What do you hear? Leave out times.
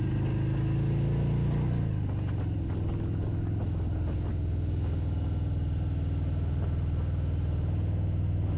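Motorcycle engine running under way.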